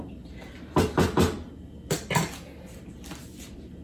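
Wooden spoon stirring chicken in a nonstick frying pan and knocking against the pan: three quick knocks about a second in and two more around two seconds, with fainter scrapes between.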